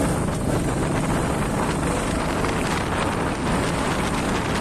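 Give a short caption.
Motorcycle engine running steadily while riding along, with wind rushing over the microphone.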